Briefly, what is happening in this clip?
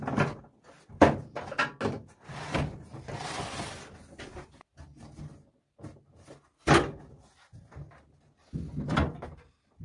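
Knocks and clunks from a microwave's sheet-metal outer cover being handled and worked loose.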